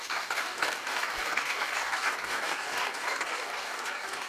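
Audience applauding, many people clapping at once, starting together and holding steady.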